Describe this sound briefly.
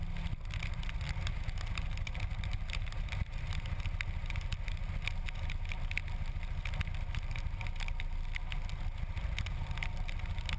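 Harley-Davidson V-twin motorcycle engine running steadily at road speed in the rain, with wind rush and a constant crackle of raindrops striking the camera case.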